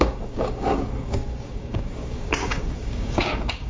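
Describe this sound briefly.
Plastic Lego bricks clicking and clattering as pieces are picked from the table and pressed onto a model, in irregular sharp clicks.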